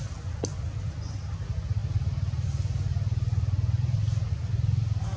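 A steady low rumble that swells in the middle and then eases off, with one sharp click about half a second in.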